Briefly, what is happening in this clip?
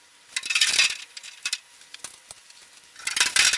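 Sped-up assembly sounds of a sheet-metal blast cabinet, high-pitched from the speed-up: rapid clicks, clinks and rattles of small hardware and panels.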